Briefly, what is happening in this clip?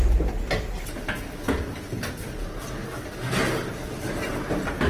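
Mice scrabbling and knocking about a glass-tank trap fitted with a column of aluminium drink cans on a wire-mesh ramp: irregular knocks and short rattling bursts as they climb the cans and drop inside.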